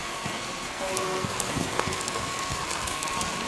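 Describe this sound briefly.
Muffled hoofbeats of a Welsh pony cantering on the soft sand footing of an indoor arena, under a steady hiss and a faint steady hum.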